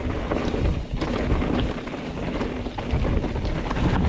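Wind buffeting a helmet or body camera's microphone over the rumble and rattle of a mountain bike riding along a dirt trail.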